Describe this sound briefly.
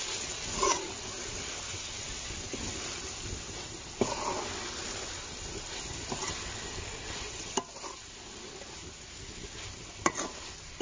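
Deboned fried fish tipped from a metal bowl into a karahi of hot tomato masala.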